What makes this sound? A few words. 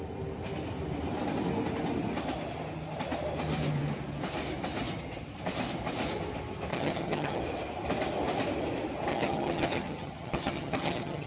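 train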